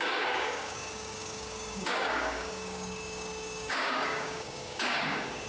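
Sharp knocks at roughly two-second intervals, each trailing off in a brief rattling hiss, over a steady machine hum.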